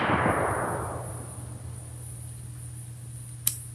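Echo of a 7.62x39 AR-15 rifle shot dying away over the first second or so, then a single sharp click about three and a half seconds in.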